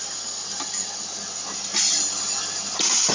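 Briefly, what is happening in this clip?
Pneumatic eyelet press cycling while setting an eyelet in canvas.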